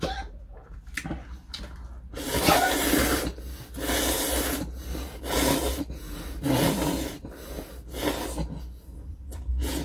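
A person slurping ramen noodles, about five loud slurps in a row starting some two seconds in, each up to about a second and a half long. Before them there are a few faint mouth clicks.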